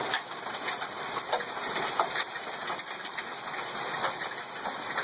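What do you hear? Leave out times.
Hailstorm: heavy rain with small hailstones falling, a steady rushing hiss dotted with many sharp ticks of hail hitting the ground.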